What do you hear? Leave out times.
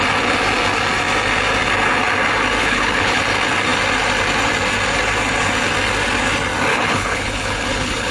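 Gas brazing torch flame hissing steadily while it heats the brazed discharge-pipe joint on an air conditioner compressor, softening the braze so the pipe can be pulled free.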